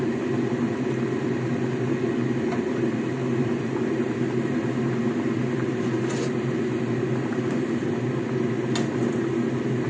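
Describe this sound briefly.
Steady whirring hum of a kitchen fan.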